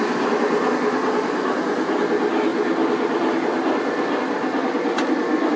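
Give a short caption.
O-gauge three-rail model trains running on a layout: a steady rumble of metal wheels on track that starts abruptly and holds throughout.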